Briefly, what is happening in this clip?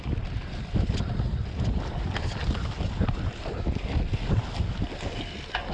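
Wind rushing over the microphone of a mountain bike riding fast down a bumpy dirt forest trail, with the bike's rattle over the ground and scattered sharp clicks and knocks.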